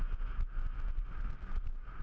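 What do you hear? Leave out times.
Wind and road noise on a bicycle-mounted GoPro camera while riding: a steady rumble and hiss, with scattered sharp knocks as the camera jolts over bumps.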